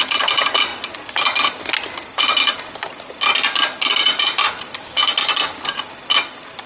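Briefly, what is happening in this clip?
Guinea pig drinking from a ball-valve water bottle: the metal spout clicks and rattles rapidly as the animal licks and pushes the ball, in about a dozen short bouts with brief pauses between.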